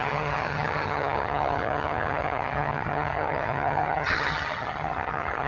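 Heavy rain falling steadily on a flooded street, making an even hiss. About four seconds in, a brighter, sharper splashing joins it: runoff pouring off the edge of an awning close by.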